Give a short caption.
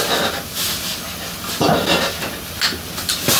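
A person gasping and gagging in short, irregular breaths.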